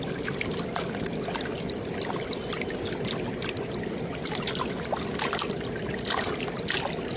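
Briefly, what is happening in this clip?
Shallow stream water flowing steadily over rocks.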